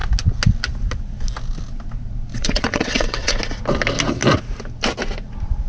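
Clear plastic packaging bag crinkling and crackling as it is handled, a run of sharp clicks that grows denser in the middle.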